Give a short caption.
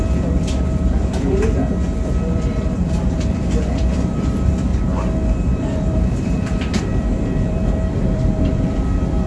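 Steady machinery rumble and hum inside an airport jet bridge, with a thin steady whine over it and scattered small clicks and knocks from passengers shuffling in the queue.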